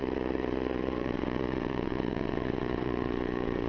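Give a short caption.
Engine of a 9 hp rental go-kart running under way, heard from the driver's seat.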